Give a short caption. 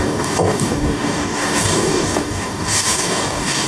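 Rustling, scraping and scattered clicks from a handheld camera being moved about and handled.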